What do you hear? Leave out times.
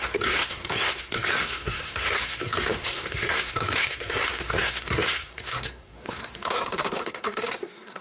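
Hands squeezing and kneading thick slime: wet squelching with dense, rapid clicks and crackles.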